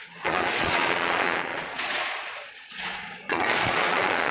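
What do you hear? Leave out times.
A crimped wire mesh machine working in loud clattering spells.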